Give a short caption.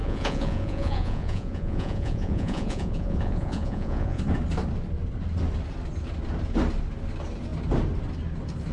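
A nostalgic electric tram running on its rails, heard from inside the car: a steady rumble with frequent clicks and clatter from the wheels and car body.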